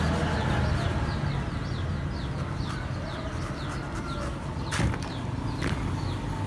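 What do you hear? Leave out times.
Outdoor market ambience: a steady low rumble with a light background hiss, broken by a few sharp knocks.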